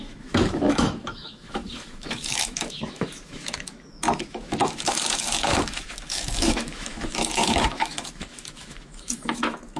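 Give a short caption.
Copper windings being pulled out of an electric motor stator with pliers: irregular metal clinks and knocks, with several longer stretches of scraping as the wire is worked free.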